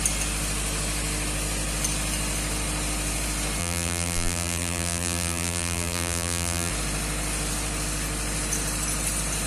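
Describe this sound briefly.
Heavy truck engine running steadily while building materials are unloaded by crane.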